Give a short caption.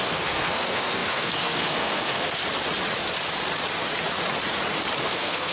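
Steady, even hiss like falling rain.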